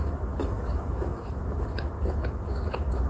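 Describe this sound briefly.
Close-miked chewing of a Vietnamese fresh spring roll.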